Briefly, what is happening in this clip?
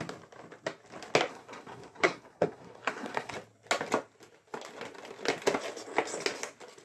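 Stiff clear plastic blister packaging crinkling and crackling with irregular clicks and snaps as it is pried and pulled open by hand.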